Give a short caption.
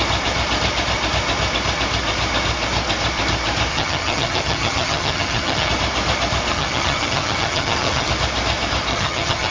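Ford 351M V8 idling steadily while still cold and warming up, running on a newly installed carburetor.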